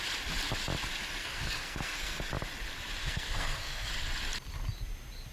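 Fast river water rushing and splashing around a boat running a riffle, with scattered sharp knocks. About two thirds through, the rushing cuts off suddenly, leaving much quieter water.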